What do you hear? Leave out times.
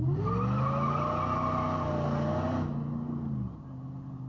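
Car engine accelerating hard from a standstill.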